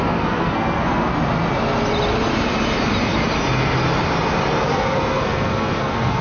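Red double-decker city bus driving away past the camera: a steady engine hum under dense road and traffic noise.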